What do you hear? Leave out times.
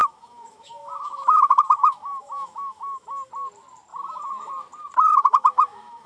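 Zebra dove (perkutut) singing.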